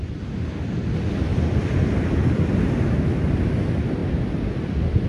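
Ocean surf breaking and washing up a sandy beach: a rush of water that swells about half a second in and eases off toward the end, with wind buffeting the microphone underneath.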